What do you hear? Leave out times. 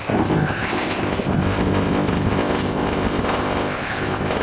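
Wind rushing over the microphone of a camera moving down a ski slope, mixed with the hiss of a snowboard sliding over snow; a loud, steady rushing noise.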